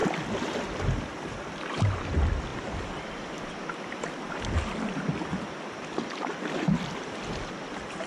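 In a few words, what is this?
kayak paddle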